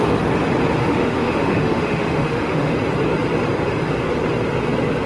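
Tea-processing machinery running with a loud, steady mechanical whir and rattle, holding an even level throughout.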